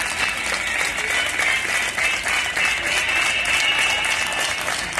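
Applause: a large group of people clapping their hands steadily, a dense, continuous patter.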